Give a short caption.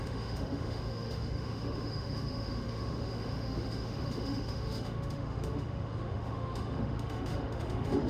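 Train running on rails.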